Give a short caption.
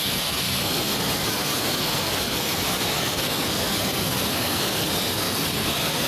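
Rebuilt West Country class steam locomotive 34027 Taw Valley blowing off steam: a loud, steady hiss from its open cylinder drain cocks and lifting safety valves.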